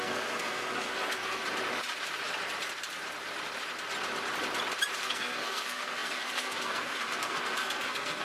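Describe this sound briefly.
MTZ-82 tractor's four-cylinder diesel engine running steadily while driving along a rough track, heard from inside the cab, with knocks and rattles from the cab.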